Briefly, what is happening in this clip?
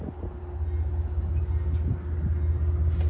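Amtrak passenger train standing at the platform with the steady low rumble of its diesel locomotive.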